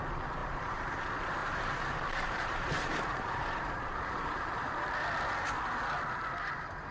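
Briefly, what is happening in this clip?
Vehicle road and wind noise as picked up by a dashcam microphone at highway speed: a steady rush with a faint steady tone, slowly fading.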